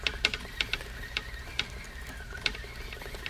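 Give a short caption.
Okuma 203D line-counter trolling reel being cranked, winding lead core line onto the spool: a faint whir from the reel with many light, irregular clicks.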